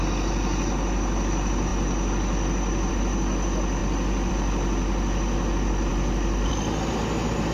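Backhoe loader's diesel engine running steadily with a low rumble, which drops abruptly near the end.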